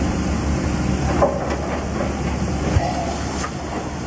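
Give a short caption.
Steady hissing of steam and spraying water at a C62 steam locomotive during fire-bed cleaning, as ash and clinker are dropped from the ash pan and hosed down. Scattered metallic knocks and clanks come through the hiss.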